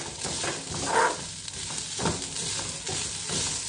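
A metal spoon stirs and scrapes grated coconut, shallots, garlic and curry leaves around a metal kadai as they roast in coconut oil, for a roasted-coconut curry paste. There is a light sizzle, and the spoon knocks against the pan about once a second, hardest at the very start.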